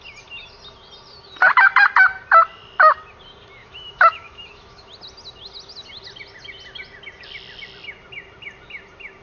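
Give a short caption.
A wild turkey gobbler gobbling.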